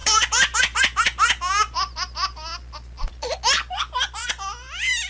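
A baby laughing in quick, repeated giggles over a steady low hum.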